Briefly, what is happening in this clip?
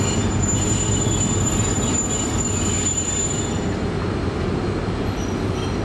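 NIR 111 Class GM diesel locomotive running under load while shunting a rake of spoil wagons, with thin high wagon-wheel squeal on and off.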